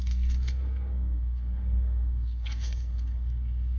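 Steady low hum of the workshop background, with a few light clicks of a metal socket tool being handled and fitted together, about half a second in and again near the three-second mark.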